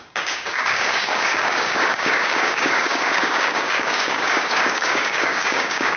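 Audience applauding. A few claps come right at the start, and about half a second in the applause fills out, then holds steady.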